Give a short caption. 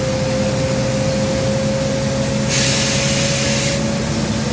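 Interior of a LiAZ-5292.21 diesel city bus under way: steady engine and road hum.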